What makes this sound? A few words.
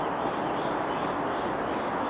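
animal calls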